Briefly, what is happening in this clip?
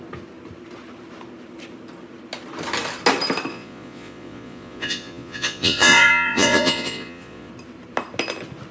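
Metal objects clinking and knocking against a steady low machine hum.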